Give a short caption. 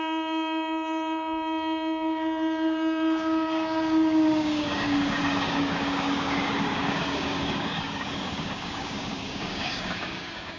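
EMU train's horn sounding one long continuous blast as the train approaches. As the train passes.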